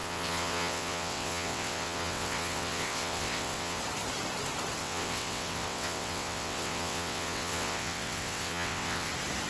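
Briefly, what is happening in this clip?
Heavy rain falling steadily, a dense even patter of drops on leaves and yard surfaces.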